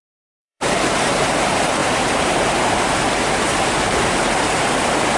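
A rocky mountain creek rushing over stones and small cascades: a steady rush of water that cuts in suddenly about half a second in.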